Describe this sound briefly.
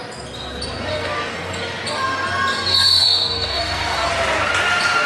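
A basketball bouncing on a hardwood gym floor during play, among players' and spectators' voices.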